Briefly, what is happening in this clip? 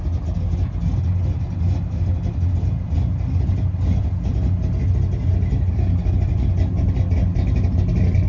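A 1963½ Ford Galaxie's carbureted engine running as the car pulls out and drives off.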